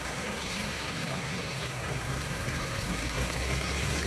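Kubota combine harvester's diesel engine running steadily as the tracked machine crawls over a muddy bank. About three seconds in, the engine note deepens and grows a little louder.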